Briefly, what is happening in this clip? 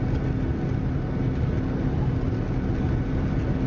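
Rolls-Royce Trent 1000 turbofan of a Boeing 787-9 at climb power just after takeoff, heard inside the cabin. It makes a steady, even rush of engine and air noise with several constant whining tones over it.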